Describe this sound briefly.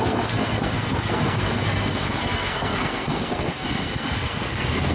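A vehicle driving at a steady speed, its engine humming low under wind buffeting the microphone and road noise, as heard from an open side window.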